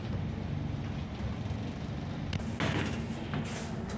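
Scania N94UB single-deck bus heard from inside the saloon while under way: a steady engine hum and road noise, with sharp knocks and rattles from the bodywork and fittings, the loudest about three seconds in.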